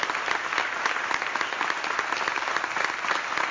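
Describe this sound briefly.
A congregation applauding: many hands clapping steadily without a break.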